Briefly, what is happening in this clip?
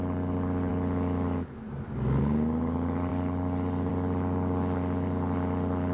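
Heavy diesel engine of earthmoving equipment running steadily.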